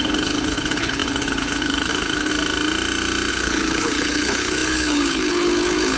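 Motorcycle engine running steadily close by, its pitch shifting slightly about two-thirds of the way through.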